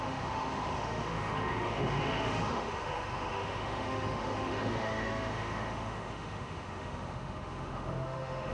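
1967 Ski-Doo Olympique's 250cc single-cylinder two-stroke engine running under way, with its pitch dipping briefly and coming back up about two and a half seconds in. The engine eases off somewhat for a couple of seconds and picks up again near the end.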